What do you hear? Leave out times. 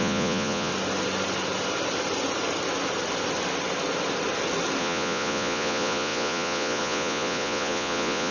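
Gravity-feed paint spray gun hissing steadily as compressed air atomises paint.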